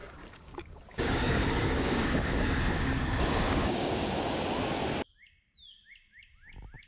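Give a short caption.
Water lapping against a kayak.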